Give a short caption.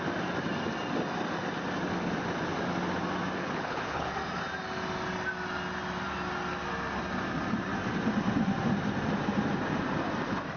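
New Holland tractor engine running hard under heavy load as it tries to pull a loaded muck spreader out of mud, its pitch rising and falling now and then.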